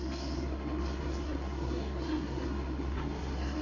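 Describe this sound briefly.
Diesel railcar's engine running steadily while stopped at a station, heard from inside the carriage: a constant hum over a low rumble.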